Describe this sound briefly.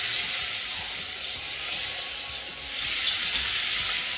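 Coconut-flour-coated crayfish frying in hot oil: a steady sizzling hiss that swells and eases a little from time to time.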